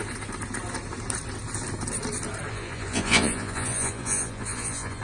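Stovetop moka pot on a gas flame sputtering and gurgling as brewed coffee is forced up through the spout into the upper chamber, a sign that extraction has started. A steady crackle, with a louder spurt about three seconds in.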